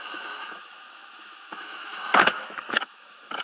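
Sharp knocks and clatter of a diver's gear and ladder as he climbs down, a loud pair about two and a half seconds in and a smaller one near the end, over a steady hiss.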